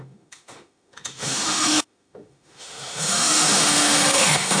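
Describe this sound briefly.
Pieces of laminated chipboard knocked, lifted and slid across a workbench: scattered thuds and rubs with short quiet gaps.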